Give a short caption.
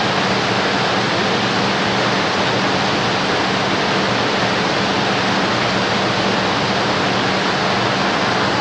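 Heavy rain falling on a corrugated metal roof and pouring off the eaves: a steady, dense hiss.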